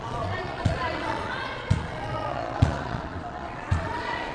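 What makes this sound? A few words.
basketball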